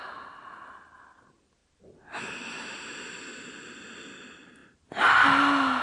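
A woman's deep, audible yoga breathing. An exhale tails off, then comes a long, steady inhale of about two and a half seconds. About five seconds in, a sudden forceful exhale begins with a short voiced sigh.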